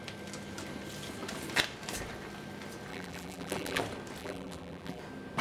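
Belt-driven robot platform powered by two washing-machine motors rolling away over concrete: scattered knocks and rattles, the loudest about one and a half seconds in, over a faint steady hum.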